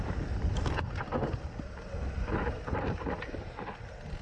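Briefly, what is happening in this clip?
Wind buffeting the microphone of a mountain bike's action camera, with tyres rolling over dirt and dry leaves on a fast downhill trail.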